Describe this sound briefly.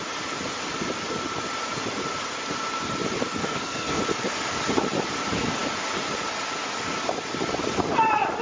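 Shelled corn pouring from an overhead load-out bin into a hopper-bottom grain trailer: a continuous rushing hiss of falling kernels with a faint steady high-pitched whine running underneath.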